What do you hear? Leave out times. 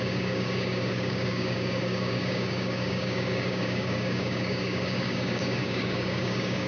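Steady low hum with an even hiss, unchanging throughout: background appliance or electrical noise. The crochet hook drawing yarn through the stitches is too soft to stand out.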